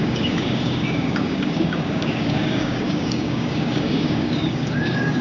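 Birds chirping and calling with short, thin, high notes, a held whistle about five seconds in and a loud downward-sweeping whistle near the end, over a faint steady low rumble of outdoor ambience.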